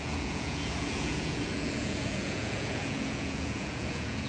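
Busy city road traffic: a steady low rumble of engines and tyres from passing buses, cars and motorcycles.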